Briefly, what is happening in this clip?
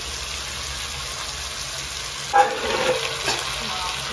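Fried fish pieces and potatoes sizzling in a hot pot.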